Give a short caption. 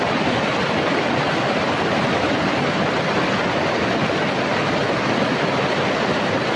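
Rushing water of a shallow, rocky river running over stones: a steady, loud rush.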